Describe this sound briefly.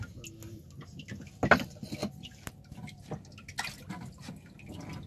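Water splashing and dripping in the water-filled hold of a wooden boat where live hilsa are kept.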